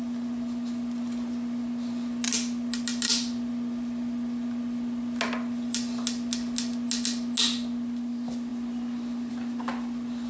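Hose clamp being worked onto clear aquarium tubing by hand: a scattering of sharp clicks, most between about one and a half and seven and a half seconds in, over a steady low hum.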